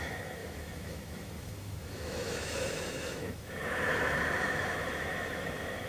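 Slow, close-miked ujjayi yoga breathing through a narrowed throat: an airy inhale about two seconds in, followed by a longer, steady exhale from about three and a half seconds in.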